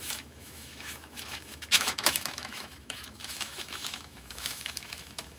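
Wrapping paper crinkling and rustling as hands fold it around a wooden knife box, with a louder burst of crackles about one and a half seconds in.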